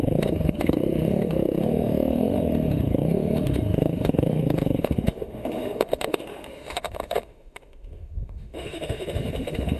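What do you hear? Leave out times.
Dirt bike engine at race pace, its pitch rising and falling with throttle and gear changes, along with rattle from the rough trail.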